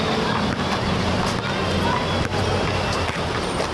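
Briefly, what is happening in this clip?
A basketball bouncing on an outdoor asphalt court during play, irregular sharp knocks over steady outdoor city noise, with voices in the background.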